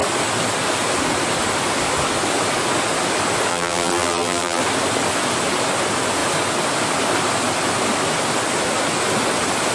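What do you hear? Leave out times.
Mountain valley stream flowing, a steady loud rush of water.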